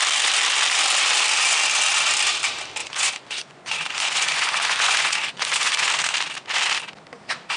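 Frozen mealworms being poured from a plastic tub onto a parchment-lined baking sheet: a dense patter of many small bodies landing on the paper for about three seconds, then two shorter pours. Near the end, hands spreading the worms into a single layer give a few scattered light ticks.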